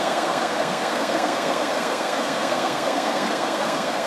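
A small river rushing steadily nearby: an even, unbroken wash of flowing water.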